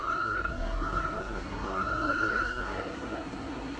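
An emergency vehicle siren gives three short rising whoops about a second apart, each sweeping up and holding its pitch, with a low rumble underneath.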